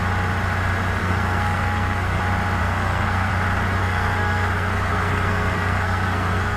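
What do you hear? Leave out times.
Large mobile crane's diesel engine running steadily with a deep hum while it hoists a heavy load.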